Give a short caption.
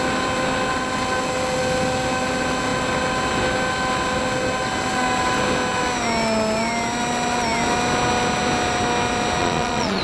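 RC model plane's motor and propeller, heard from the plane's onboard camera over a steady rush of air.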